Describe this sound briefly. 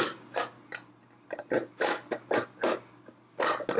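Coffee beans rattling and clattering inside a plastic grinder bean hopper as it is handled and turned, with plastic clicks from the hopper and lid: a string of short, sharp, irregular clatters.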